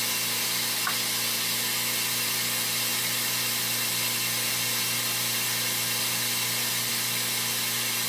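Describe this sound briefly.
Airbrush spraying paint onto a foam popper head: a steady, unbroken hiss of air over a low motor hum from the airbrush compressor.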